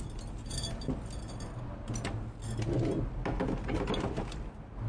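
Pots and planters being handled and set down on a plastic potting tray, giving a string of irregular clinks and light knocks, some with a short high ring.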